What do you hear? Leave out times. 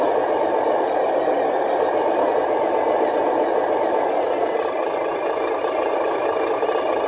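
Radio-controlled model dump truck running.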